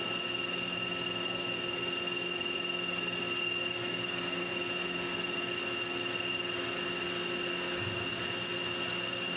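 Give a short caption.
Kitamura Bridgecenter-10 double column machining center running a cut behind its enclosure window, with coolant spraying against the glass.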